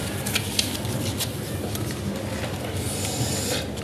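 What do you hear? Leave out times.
Soft clicks and rustles of Jass playing cards being handled and laid down on a table, over a low steady room hum.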